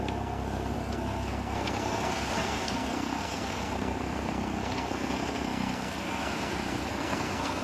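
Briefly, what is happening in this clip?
Tractor-driven silage chaff cutter running steadily under load as green fodder stalks are fed in, the tractor engine, chopping cutter and blower making one continuous machine drone.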